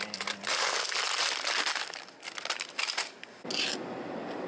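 Plastic bag of frozen edamame crinkling and crackling loudly as it is grabbed and handled, in irregular bursts for about three seconds. A shorter plastic rustle follows about a second later.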